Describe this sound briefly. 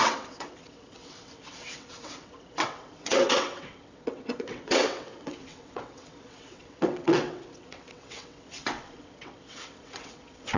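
Irregular sharp knocks and clatters of objects being taken out and handled at a closet shelf.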